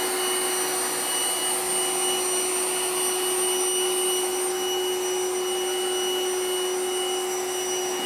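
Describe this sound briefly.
Trifo Lucy robot vacuum cleaner running while it cleans: a steady motor hum with thin high whines and a rushing hiss from its suction.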